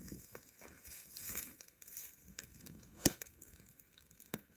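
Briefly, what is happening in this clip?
Small kindling fire crackling, with irregular sharp pops as the split sticks catch, and birds chirping faintly now and then.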